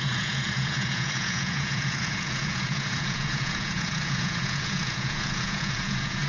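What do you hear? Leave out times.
Lego 12V train locomotive's electric motor running on a test stand, a steady whir from the motor and spinning wheels.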